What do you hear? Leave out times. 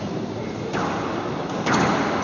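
Low murmur of spectators in a hall.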